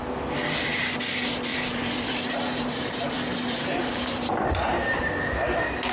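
A flat abrasive stone scraping back and forth over the deck face of a Fiat 1.3 JTD engine block, dressing the surface clean before the new cylinder head gasket goes on. The scraping stops about four and a half seconds in and is followed by a single knock, the loudest sound.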